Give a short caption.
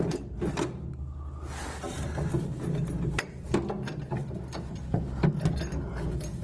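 Irregular metal knocks, clanks and scraping as the table saw's caster assembly is worked loose by hand under the steel base, over a steady low hum.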